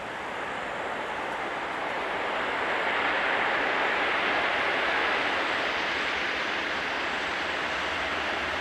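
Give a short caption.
Swiss Re 420 electric locomotive running light toward the listener.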